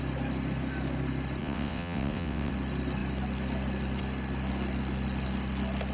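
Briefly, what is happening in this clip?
Outboard motor of a motor launch running steadily at cruising speed, with a constant engine note.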